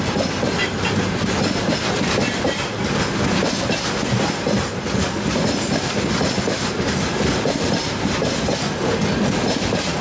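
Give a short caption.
Freight train of boxcars and hopper wagons rolling past, its wheels clattering over rail joints in a steady, uneven clickety-clack over a continuous rumble.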